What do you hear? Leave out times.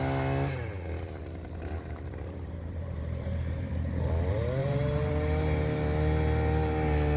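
Echo PAS two-stroke powerhead driving a power paddle sweeper attachment at full throttle.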